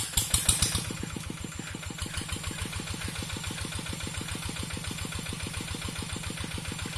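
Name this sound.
tractor engine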